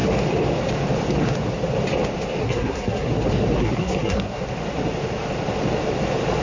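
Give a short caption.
Cabin noise of a KTX train running at speed: a steady low rumble of wheels on rail, heard through the car body.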